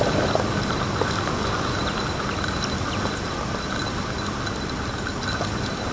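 Spincast fishing reel being cranked steadily, winding line back in with a faint, even mechanical running sound.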